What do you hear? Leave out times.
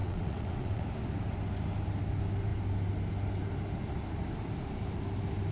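Heavy road-repair machinery engines running steadily.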